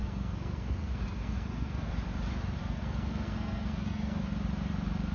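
Steady low rumble of a car's engine and road noise, heard from inside the car in city traffic.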